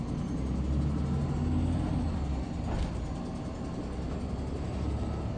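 Scania N94UD double-decker bus engine running, heard from inside on the upper deck as a steady low drone that eases off briefly about halfway through. A single knock or rattle sounds about two and a half seconds in.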